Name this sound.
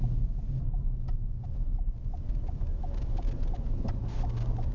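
car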